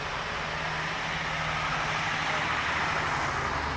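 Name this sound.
truck engine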